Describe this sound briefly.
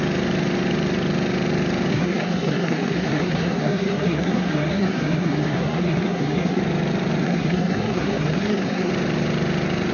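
Engine running steadily at a constant speed with a fast, even throb, under a steady hiss while a fire hose jet plays on the burnt tugboat.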